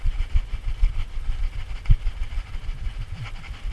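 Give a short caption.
Handling rumble from a GoPro camera strapped to a moving dog.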